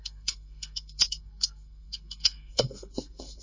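Paint brayer rolling acrylic paint thin over a gel printing plate, the tacky paint giving a quick, irregular crackle of sticky clicks, with one heavier knock about two and a half seconds in.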